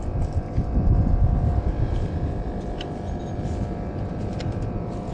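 Steady low rumble with a faint, even mechanical hum under it, and a few light clicks as fishing line and a spinning reel are handled.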